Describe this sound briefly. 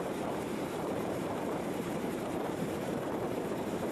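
EN57 electric multiple unit running at speed, heard from on board.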